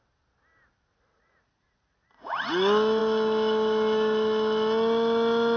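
The electric motor and propeller of a small RC plane spool up sharply about two seconds in, rising quickly in pitch, then hold a loud, steady whine at full launch throttle.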